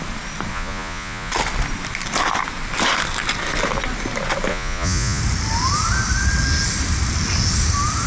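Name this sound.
jungle ambience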